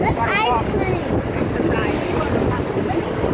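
Wind buffeting the microphone over a steady rumble of street noise, with a brief high-pitched voice about half a second in.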